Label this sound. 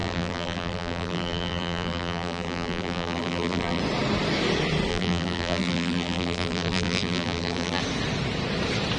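traffic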